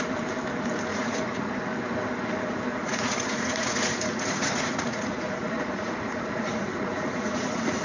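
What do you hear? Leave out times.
Plastic bread bag crinkling and rustling as it is handled, over a steady low hum.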